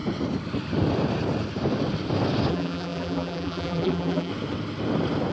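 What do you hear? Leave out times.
Combine harvester running steadily as it cuts and threshes wheat, a rough, fluctuating drone, with some wind on the microphone.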